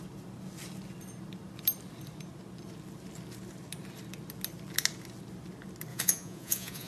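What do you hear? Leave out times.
Scattered light metallic clicks and clinks from an Amal carburettor slide, needle and return spring being handled and hooked onto the throttle cable.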